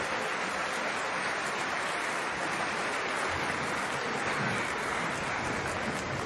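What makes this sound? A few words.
audience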